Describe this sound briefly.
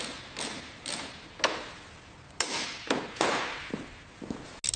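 Irregular metallic clicks and clanks of hand tools being worked, like a ratchet wrench, each with a short ring.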